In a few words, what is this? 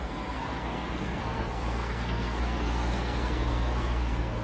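traffic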